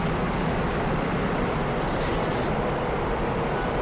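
Steady mechanical rumble and low hum of a moving escalator, heard from on the steps amid the noise of an underground metro station.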